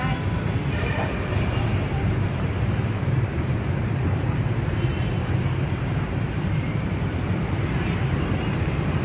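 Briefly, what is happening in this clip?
Busy city street ambience: a steady low rumble of traffic with scattered voices of passers-by.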